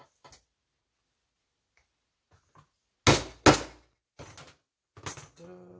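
Two hard, sharp strikes about half a second apart, hammer blows on a metal punch or pin driven through a thick stack of leather layers, followed by a few lighter knocks. A few faint handling clicks come before them.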